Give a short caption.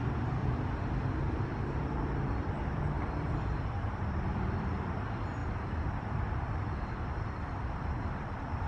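Steady outdoor background noise, mostly a low rumble like distant road traffic, with faint high chirps scattered through it.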